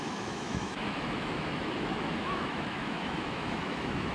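Ocean surf breaking and washing up the beach: a steady, even rush of water.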